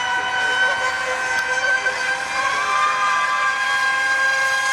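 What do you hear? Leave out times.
High-pitched whine of brushless electric RC racing boats running at speed, several steady tones at once.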